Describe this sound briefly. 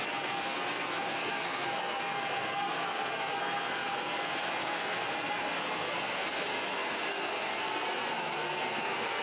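NJ Transit Arrow III electric multiple-unit train rolling out of the station close by: a steady, loud rumble of steel wheels on rail.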